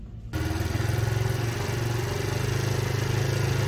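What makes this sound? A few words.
scooter engine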